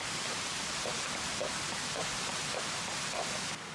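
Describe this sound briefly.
Steady rush of a stream's running water.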